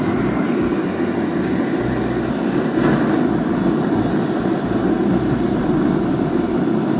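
Handheld gas torch burning with a steady rushing hiss, its flame held against a wooden block; it cuts in abruptly and holds an even level throughout.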